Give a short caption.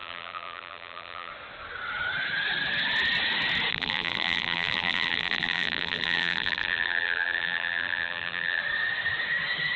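An E-flite F-16 RC jet's 70 mm electric ducted fan heard from its onboard camera.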